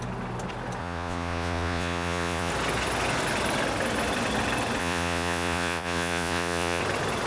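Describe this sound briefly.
1989 Mitsubishi Pajero turbo-diesel engine idling steadily.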